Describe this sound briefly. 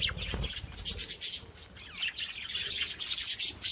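Small parrots chirping and squawking in many quick, overlapping high calls.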